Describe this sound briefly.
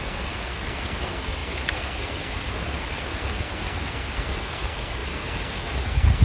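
Steady rain falling, an even hiss with a low rumble underneath.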